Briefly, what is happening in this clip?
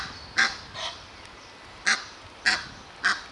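A waterbird calling over and over.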